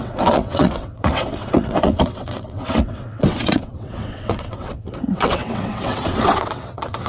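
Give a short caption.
Cardboard being handled and folded by hand into a box: irregular scrapes, rubs and sharp knocks of cardboard, with no steady rhythm.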